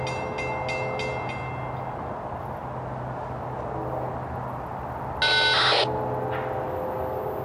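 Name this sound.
train horn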